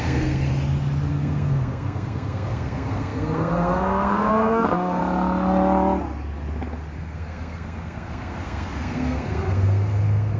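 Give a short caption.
Cars accelerating past one after another, their engines revving up and dropping back at each gear shift, over the hiss of tyres and passing traffic.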